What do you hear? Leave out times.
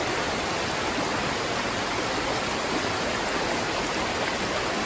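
Small woodland brook rushing steadily over rocky riffles.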